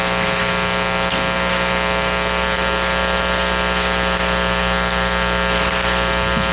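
Steady electrical mains hum and buzz, with a few faint soft knocks scattered through it.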